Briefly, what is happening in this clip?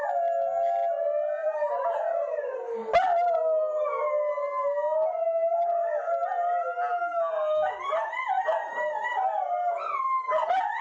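Several dogs howling together in long, overlapping, wavering howls that rise and fall in pitch, one dog answering the howls of others. A few sharp clicks sound through it.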